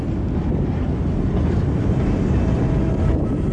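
A freight train of empty cement wagons rolling past close by: a steady noise of steel wheels running on the rails, with wind buffeting the microphone.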